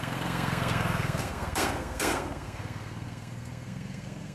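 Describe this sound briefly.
Hammer blows on the steel cargo rack of a mini truck.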